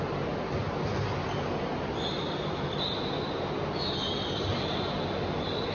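Steady, loud rushing of large floor fans in a gym. Several high sneaker squeaks on the hardwood court come in the middle.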